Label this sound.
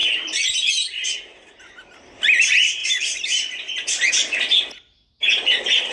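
cockatiel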